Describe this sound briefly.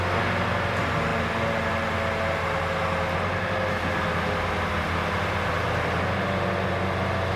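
A log loader's John Deere 6059T six-cylinder turbo diesel engine running steadily while the boom swings, with a higher whine that drifts in pitch and a few light knocks.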